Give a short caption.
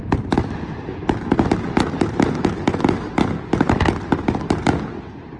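Professional aerial fireworks display: a continuous series of sharp shell bursts and bangs.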